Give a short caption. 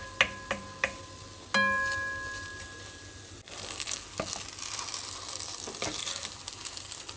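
A wooden spatula scraping and stirring in a ceramic-coated frying pan, with a few light ringing clinks.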